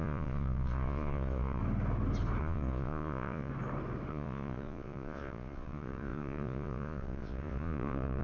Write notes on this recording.
Comptage des hélicos entre 08h42 et 10h22 sur ce fichier son, soit 1h40 durée: 4 ULM + 1 autogire + 18 hélico tripale + 2 hélicos bipale, soit 23 survols d'aéronef. Parmi les hélicos tripales, 3 de type EC130B4 (similaire H130) et les autres sont des AS350 probablement "B3" Type "Écureuil": les nuisances aériennes se sont intensifié bouffant désormais la seconde partie de la matinée, bien au delà de 9h30 du matin. En janvier février 2020 ça semble un mauvais souvenir, mais c'est par ce qu'il pleut souvent ou que les chinois ont "le rhûme", on n'a pu que constater une dégradation qui a atteint le sommet en novembre 2019, même si les survols font moins de bruit (un peu de précautions tout de même), c'est l'invasion temporelle (ça n'en finit plus) le problème: on n'entend plus la nature, et le carillon est arrêté depuis 2014)... Moins